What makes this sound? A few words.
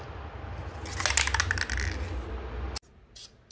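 spray can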